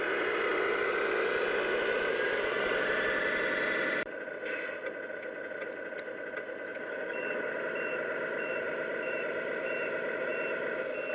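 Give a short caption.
1/14 Tamiya King Hauler RC semi truck's sound unit playing a simulated diesel truck engine running steadily.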